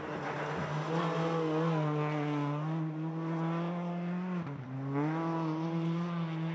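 Rally car engine at high revs as the car approaches and passes close by, the pitch sweeping as it goes. About four and a half seconds in the revs drop briefly, then climb again as it pulls away.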